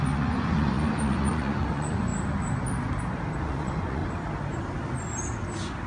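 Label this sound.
traffic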